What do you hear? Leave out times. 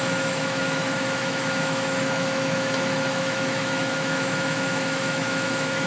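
1995 Cincinnati Milacron Avenger 250MT CNC lathe powered up with its spindle at rest, giving a steady machine hum with several constant tones, high and low.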